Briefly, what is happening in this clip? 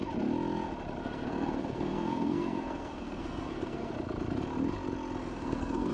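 Dirt bike engine running hard as it is ridden, revving up and dropping back again and again as the throttle opens and closes.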